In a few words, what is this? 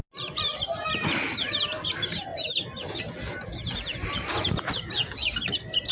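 chicken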